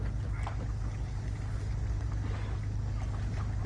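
Steady low engine-like rumble throughout, with scattered small clicks and crackles of crab shells being picked apart and eaten.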